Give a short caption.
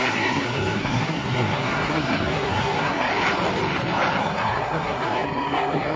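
Lockheed F-104 Starfighter's General Electric J79 turbojet, loud and steady as the jet flies low and climbs away.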